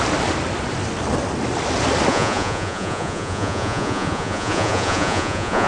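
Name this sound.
ocean waves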